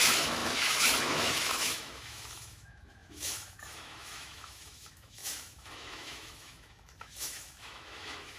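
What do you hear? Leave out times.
Sea snails being washed by hand in a plastic basin of water: water sloshing and splashing in three long bursts, with scattered clicks between them.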